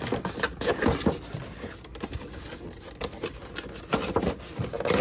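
Cardboard box flap being pried open on an action-figure package with a clear plastic window: scattered rustles, scrapes and crinkles of cardboard and plastic, with a sharp crackle about a second in and another near the end.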